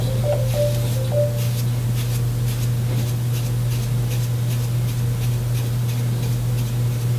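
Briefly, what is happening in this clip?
Soft, repeated scratching of a wide-tooth comb drawn through hair set with waxy oil-based pomade, faint, over a steady low hum.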